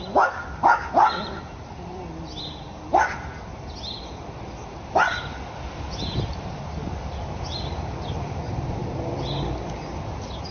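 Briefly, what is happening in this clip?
Cairn terrier barking in short, sharp barks.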